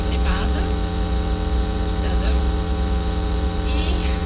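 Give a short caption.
Loud, steady electrical mains hum in the sound system's feed, with faint voices and scattered small clicks under it.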